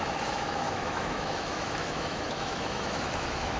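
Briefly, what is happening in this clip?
Wind on the microphone over choppy open water.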